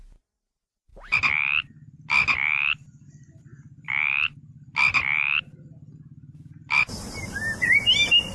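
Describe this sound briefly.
A string of different animal calls cut one after another.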